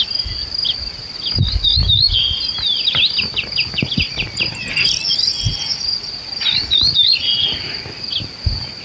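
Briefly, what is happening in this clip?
Meadow insects trill steadily and high-pitched, while small birds sing repeated phrases of quick falling notes over them.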